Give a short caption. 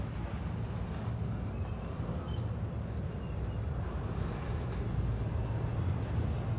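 Double-stack intermodal well cars of a long freight train rolling past at close range.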